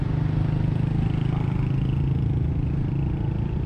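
A motor vehicle's engine running steadily close by, a constant low hum amid road traffic.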